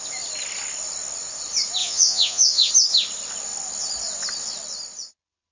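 Outdoor ambience: a small bird sings a quick run of about eight descending chirps over a steady high-pitched hum. The sound cuts off suddenly about five seconds in.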